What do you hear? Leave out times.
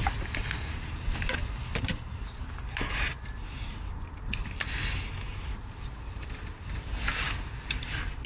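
Hands working the plastic hose connectors and body of an auxiliary heater water pump: scattered clicks, taps and rustling.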